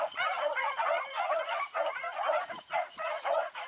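A pack of beagles in full cry, many overlapping high yelps and bays with no pause: the hounds are giving tongue on a scent trail.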